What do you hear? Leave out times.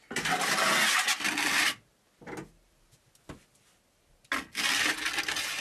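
Metal baking trays being pushed into a Russian stove.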